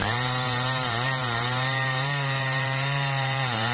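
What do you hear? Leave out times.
Jonsered two-stroke chainsaw running at full throttle while ripping a jackfruit log lengthwise.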